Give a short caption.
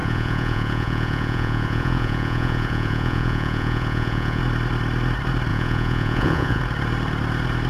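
Yamaha YZF-R1's inline-four engine idling steadily, with no revving.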